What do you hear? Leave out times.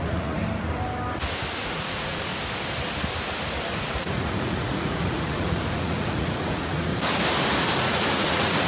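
Steady rushing noise of a waterfall and rain falling on a pond, in several short clips.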